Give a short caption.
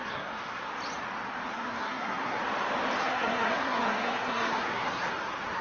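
Outdoor city-street ambience.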